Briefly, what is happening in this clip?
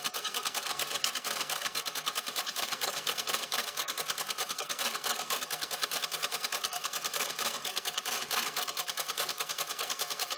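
Hamann Automat V electro-mechanical calculator running an automatic division. After a few clicks of the control lever and a brief whir.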